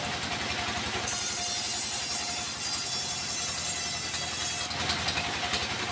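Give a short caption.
Sawmill band saw running steadily with a constant whine as a log is fed through the blade to cut planks.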